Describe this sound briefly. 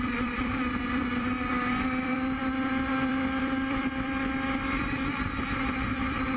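Gas two-stroke engine of an RC hydroplane boat running flat out with a steady buzz.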